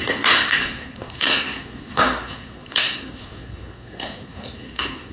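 Slime squished and pressed down by hand, giving a string of sharp, short clicking pops about one a second.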